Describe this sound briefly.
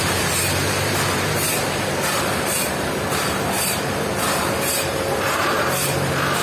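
Forklift engine running steadily as it drives with a heavy log on its forks.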